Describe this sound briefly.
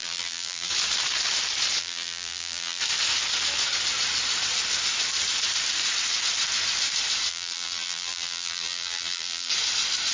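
Water spraying from irrigation sprinklers over a groundnut field: a steady hiss.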